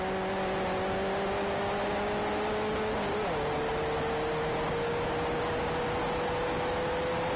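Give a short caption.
Formula 1600 race car engine at full throttle, its pitch climbing slowly as it pulls through the gear.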